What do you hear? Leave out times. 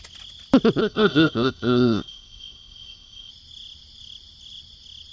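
Steady chirring of crickets in the background throughout.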